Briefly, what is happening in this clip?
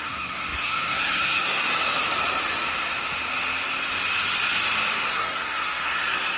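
City street traffic heard from a bicycle: cars passing and accelerating, with engines rising in pitch, over road and wind noise.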